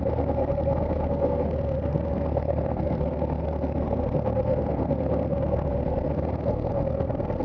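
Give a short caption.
Van's RV-6 light aircraft's piston engine and propeller running steadily, a constant drone heard from inside the cockpit.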